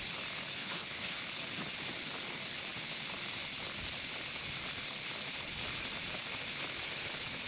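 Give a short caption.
Steady hiss of steam from a running scale Fowler Super BA steam ploughing engine.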